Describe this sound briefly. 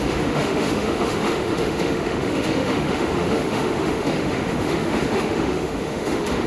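New York City Subway train running past the platform.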